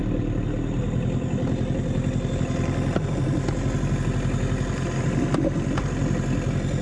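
Small Mercury outboard motor running steadily on a small inflatable boat under way, heard close up from the tiller.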